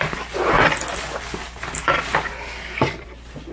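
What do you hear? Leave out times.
Bubble wrap and a cardboard box being handled.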